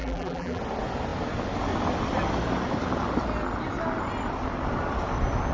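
City street ambience: road traffic running by with indistinct voices of passers-by, the traffic noise swelling slightly about two seconds in.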